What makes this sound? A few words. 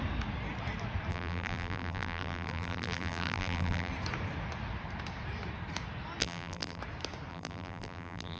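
voices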